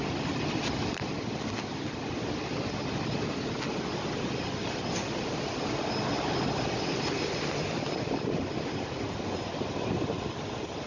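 Steady low rumble of a ship's machinery with wind blowing across the microphone, and a faint steady hum. A single sharp click about a second in.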